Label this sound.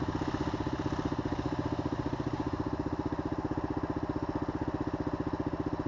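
motorcycle engine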